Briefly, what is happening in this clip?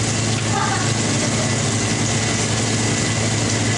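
Chicken deep-frying in a wok of hot oil, sizzling steadily, under a loud, steady low hum like an idling engine or burner.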